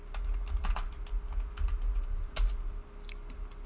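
Typing on a computer keyboard: irregular keystrokes in quick runs, with a faint steady hum underneath.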